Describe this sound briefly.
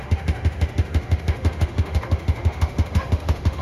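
Rumely OilPull kerosene tractor engine running steadily on the belt, driving a sawmill, its exhaust firing in an even, rapid beat.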